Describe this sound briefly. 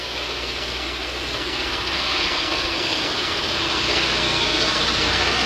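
Diesel locomotive engine running under load as a train passes close by.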